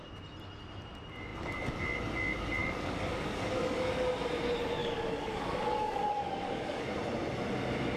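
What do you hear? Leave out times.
Metro Trains X'trapolis electric train arriving at the platform.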